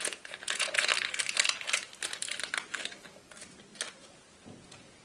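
Small clear plastic accessories bag crinkling and crackling as it is handled and opened, the crinkling dense for about three seconds and then thinning out to a few light clicks and taps of small parts on the work mat.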